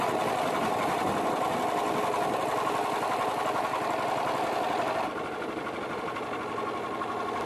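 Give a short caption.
A small boat's engine running steadily on the water.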